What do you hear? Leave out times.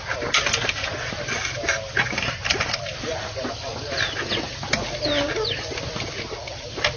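Chickens clucking, with a few short calls.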